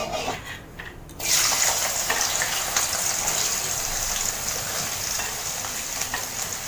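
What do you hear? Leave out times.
Thin-cut potatoes dropped into hot oil in a kadai.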